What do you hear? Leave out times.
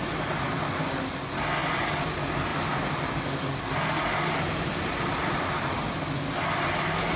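Concept2 Model D rowing machine's air-resistance flywheel whooshing as it is rowed.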